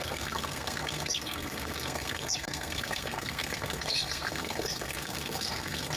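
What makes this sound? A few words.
sparrow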